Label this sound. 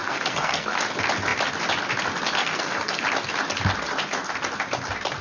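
audience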